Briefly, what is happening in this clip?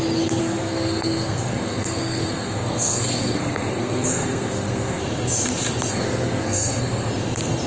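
Outdoor background ambience.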